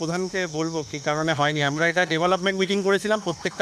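A man talking, over a steady high-pitched chirring of crickets.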